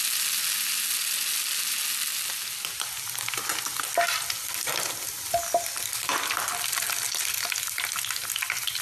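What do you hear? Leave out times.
Masala-coated beef pieces frying in hot oil in a pan.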